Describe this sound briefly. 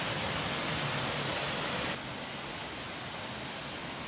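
Cascading waterfall rushing steadily down a rocky streambed.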